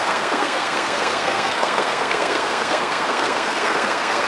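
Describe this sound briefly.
Shallow rocky river running over stones and boulders: a faint, steady rush of flowing water.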